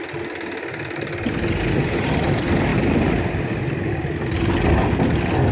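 Massey Ferguson 241 tractor's diesel engine running steadily while the trailer is tipped, growing fuller in the low end about a second in.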